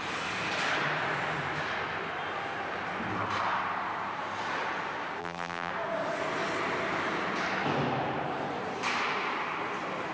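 Ice hockey play in a rink: a steady scraping hiss of skates on the ice, broken by a few sharp knocks of sticks, puck and boards, the sharpest about eight and a half seconds in, with players' voices in the background.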